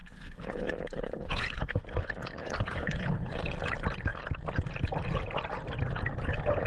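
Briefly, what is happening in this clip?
Seawater heard around a camera at sea: a steady wash with scattered small clicks and knocks.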